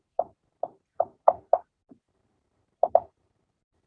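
Key taps from typing on a touchscreen's on-screen keyboard: about eight short, soft taps in quick, uneven succession, with a pause of about a second before a final quick pair.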